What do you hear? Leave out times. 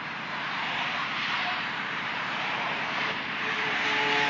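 A car passing on the road.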